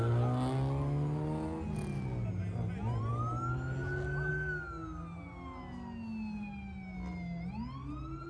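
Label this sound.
police siren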